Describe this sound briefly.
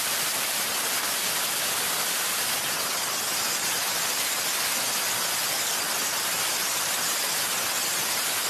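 Steady heavy rain.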